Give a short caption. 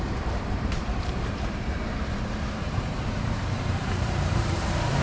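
A car drives past on a wet road.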